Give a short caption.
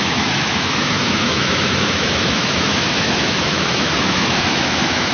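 Steady rush of a waterfall, water pouring over rock into a pool.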